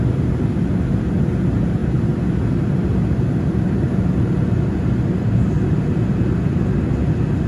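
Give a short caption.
Steady low cabin rumble of a Boeing 787-9 in flight, its GE GEnx-1B engines running and air rushing past the fuselage, heard from a window seat beside the engine.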